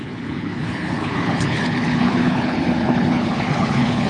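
Kubota diesel tractor engine running as the tractor approaches, growing steadily louder, with a steady hum settling in about halfway through.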